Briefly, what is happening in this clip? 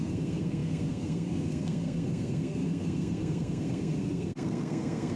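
Steady cabin noise of a jet airliner in flight: a low rumble from the engines and rushing air.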